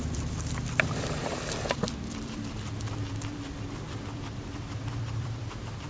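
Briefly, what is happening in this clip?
A guinea pig chewing curly kale leaves.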